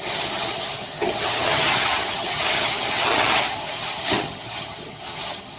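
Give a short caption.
Irregular rustling and handling noise that swells and fades.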